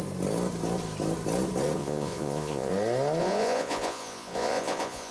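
Mazda RX-7 FC's two-rotor 13B rotary engine running with short throttle blips, then revved up in one long rising sweep about two and a half seconds in. Sharp cracks come near the top of the rev and again about a second later as the revs drop away.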